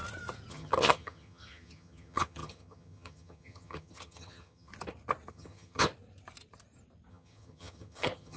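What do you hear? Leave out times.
Motorcycle roller chain clinking and rattling as it is worked by hand off the rear sprocket.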